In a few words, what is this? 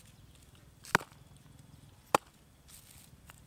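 stick knocking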